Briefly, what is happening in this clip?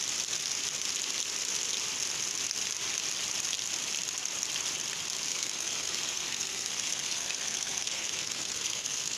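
Steady rain falling on a wet, puddled dirt yard and the trees around it: an even hiss that neither builds nor lets up.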